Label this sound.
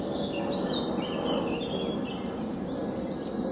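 birds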